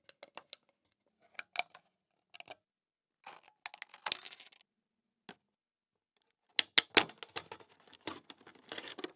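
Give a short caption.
Thin aluminium drink can being handled and cut open with scissors: sharp taps and clicks.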